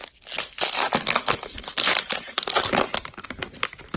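A baseball card pack's wrapper torn open and crinkled in the hands, in irregular bursts of crackling.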